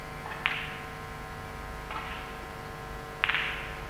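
Snooker balls clicking during a shot: a sharp click about half a second in, a fainter click about two seconds in, and a louder quick cluster of clicks near the end.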